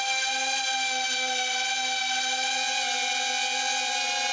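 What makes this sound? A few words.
drone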